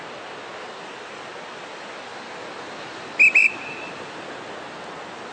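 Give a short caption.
Steady outdoor wind and ocean surf noise.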